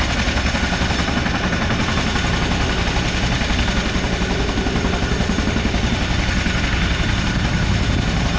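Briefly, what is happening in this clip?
Boeing CH-47F Chinook taxiing: its twin Lycoming T55 turboshaft engines whine steadily over the fast beat of its two tandem rotors.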